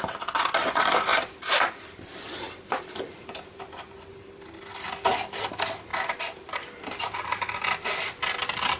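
Scissors cutting through a sheet of patterned scrapbook paper in a run of short snips, with a pause of a second or two near the middle before the cutting resumes.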